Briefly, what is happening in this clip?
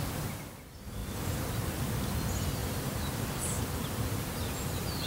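Outdoor background: a steady low rumble with small birds chirping.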